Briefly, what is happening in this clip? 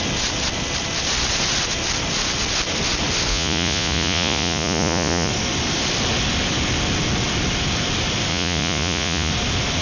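Loud, steady hiss of noise spread evenly across all pitches.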